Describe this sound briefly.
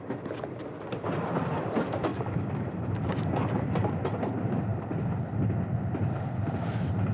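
Passenger train running, heard from inside a carriage: a steady rumble with clattering wheels.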